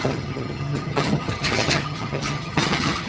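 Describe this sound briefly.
Russian Railways passenger coaches rolling past at close range as the train pulls out of the station, their wheels clicking and clattering over the rail joints in a continuous clickety-clack.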